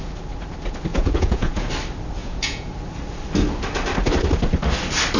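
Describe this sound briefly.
Footsteps on a hard floor, in scuffing bursts of quick knocks.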